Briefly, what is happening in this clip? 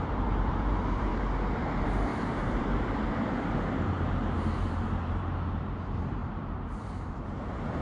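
Steady outdoor noise of wind buffeting the microphone over the flow of river water.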